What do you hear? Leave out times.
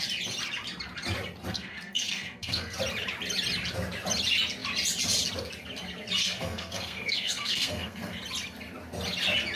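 Budgerigars chattering and squawking: a dense run of rapid, high-pitched chirps with a few brief lulls.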